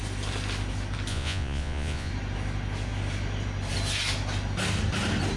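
Steady low machine hum, with a rustle, a knock and a short clatter a little before four and a half seconds in.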